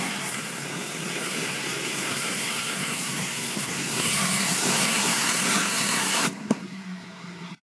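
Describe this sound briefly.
Pressure washer's engine running steadily while a rotary flat surface cleaner sprays water onto concrete, a dense hiss over the engine hum.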